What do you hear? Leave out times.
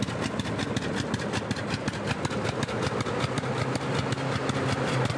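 Hart-Parr 18-36 tractor's two-cylinder horizontal engine running with an even, rapid firing beat.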